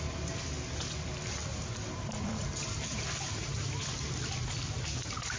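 Water splashing and sloshing in a large ceramic water jar as a baby monkey thrashes in it and other monkeys paw at the surface, with a few sharp taps.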